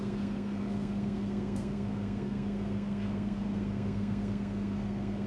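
Steady low electrical hum with an even fan-like hiss from running room equipment, with a few faint ticks.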